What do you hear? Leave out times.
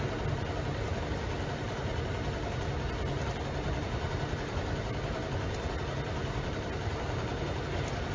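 Richpeace CNC heating-wire sewing machine running, its head stitching a heating wire down in a zigzag: steady machine noise with a strong low hum.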